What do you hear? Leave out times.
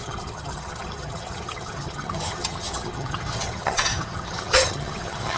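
Tomato and minced-meat sauce simmering in a frying pan.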